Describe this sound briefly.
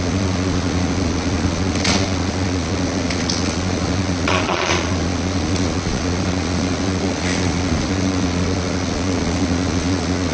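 Scattered clicks and taps.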